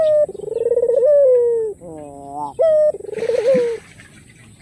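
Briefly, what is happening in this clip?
White collared dove (puter) cooing in a long run.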